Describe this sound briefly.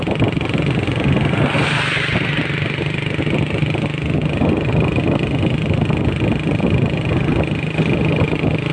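Heavy MAN trucks driving past, a steady loud run of diesel engine and tyre noise.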